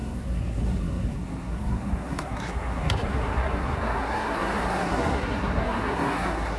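Cars passing close on a highway: tyre and engine noise swells from about four seconds in and eases near the end, over a steady low rumble.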